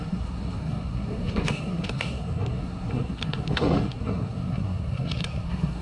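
Small sharp clicks and a knock from motorcycle handlebar controls being fitted by hand: the plastic switch housing and brake master cylinder clamp seated on the bar and a screwdriver worked on the clamp screws. A steady low hum underlies it.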